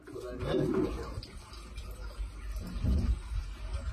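Water from a garden hose running over a fish pump and into a plastic bucket, with a short laugh about a second in.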